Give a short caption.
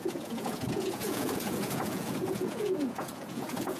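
A flock of Pakistani high flyer pigeons cooing continually, many overlapping low calls, with scattered sharp clicks of beaks pecking grain from a trough.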